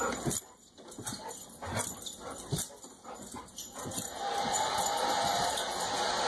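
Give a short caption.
A dog jumping up at a television.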